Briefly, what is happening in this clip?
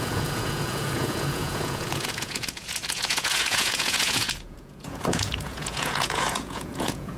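An egg frying in hot oil in a stainless steel pan.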